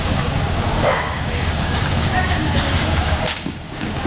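Indistinct voices over a steady low rumble, with one sharp knock about three and a half seconds in.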